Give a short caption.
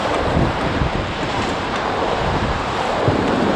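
Fast river water rushing around an inflatable raft and wind buffeting the action camera's microphone, with irregular paddle strokes splashing as the crew paddles forward.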